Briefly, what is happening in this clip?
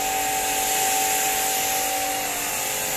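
Electric pressure washer running steadily, its motor and pump humming with a hiss of water spraying from the lance as foam soap is rinsed off a car.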